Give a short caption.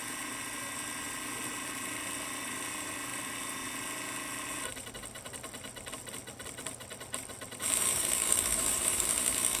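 Small encoder DC motor running under speed control, turning a pointer.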